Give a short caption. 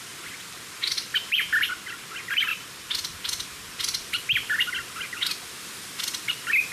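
Streak-eared bulbuls calling around a trap cage.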